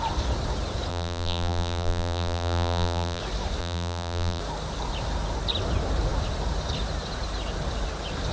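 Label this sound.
animal calls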